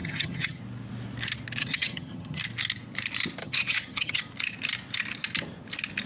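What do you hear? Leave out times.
Ratchet strap being ratcheted tight.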